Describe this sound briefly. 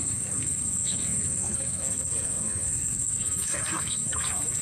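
Soft splashes and rustles of a mesh trap net being lifted through shallow floodwater.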